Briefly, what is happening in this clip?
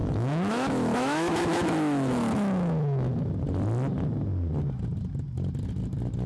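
BMW E30 316i four-cylinder engine heard at its twin-tip exhaust, idling.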